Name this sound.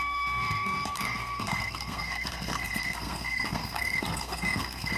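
footsteps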